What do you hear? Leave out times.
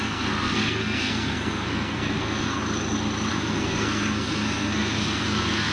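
Kirovets K-700A's 14.9-litre YaMZ-238NB V8 diesel working steadily under load while pulling a disc cultivator, with a thin high whistle over the engine note.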